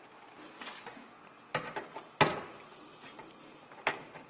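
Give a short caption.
Matco Tools pneumatic impact wrench hammering as it runs the 17 mm nuts tight on a new rear shock's mounting bolts.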